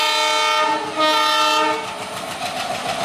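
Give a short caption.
Indian Railways WDM3-class diesel locomotive working hard up a steep grade.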